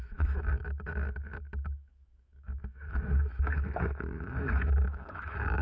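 Kayak paddle strokes: the blade splashes and drips as it dips and pulls through the water, with many small splashes and knocks over a pulsing low rumble. A brief lull comes about two seconds in.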